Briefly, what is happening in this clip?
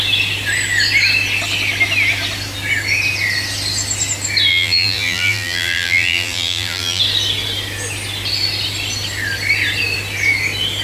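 A spring dawn chorus of British songbirds: many birds singing at once in overlapping chirps, trills and warbles, with a steady low hum underneath.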